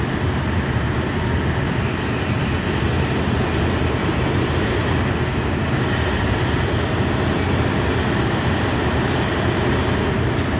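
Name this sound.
diesel train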